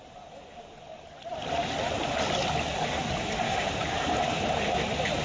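Floodwater rushing in a steady noisy wash that comes in about a second in, after a brief low hush.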